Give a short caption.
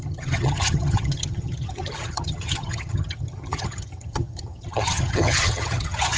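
Gusts of low rumble on the microphone, with scattered small clicks and rustles of a fish being worked free of a gill net on a small wooden outrigger boat.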